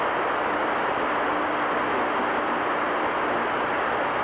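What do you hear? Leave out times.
Steady hiss of an open, narrow-band radio channel between transmissions, with a faint low hum under it.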